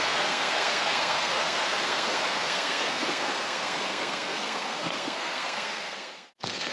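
Small rocky river running: a steady rushing hiss of water over stones that fades a little and cuts off suddenly near the end.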